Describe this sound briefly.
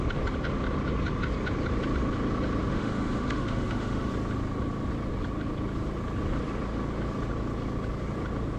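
Motorcycle engine running steadily at an even cruising pace, a constant drone with a thin steady whine above it.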